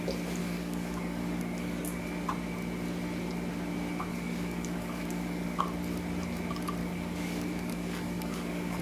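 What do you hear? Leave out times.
A dog handling and mouthing its toys: scattered soft clicks and squishes.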